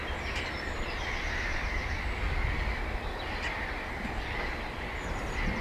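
Wild birds calling and singing, faint, with scattered high chirps and a few short rapid trills, over a steady low background rumble.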